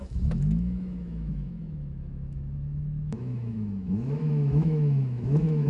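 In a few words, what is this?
car engine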